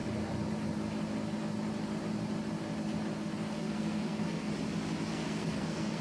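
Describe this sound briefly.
A steady low mechanical hum, like a motor running, holding one even pitch throughout.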